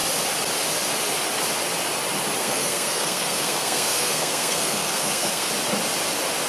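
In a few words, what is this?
steam locomotive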